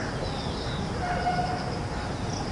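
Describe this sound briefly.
Birds calling, among them crows cawing.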